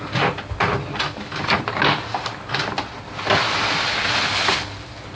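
Paper gift bag being handled and a disposable diaper pulled out of it: scattered light rustles and taps, then a steadier rustle lasting about a second shortly before the end.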